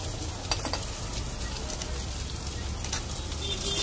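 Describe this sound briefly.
Egg pulao sizzling as it fries in a pan over a gas flame, stirred with a metal spatula, with a steady low rumble underneath.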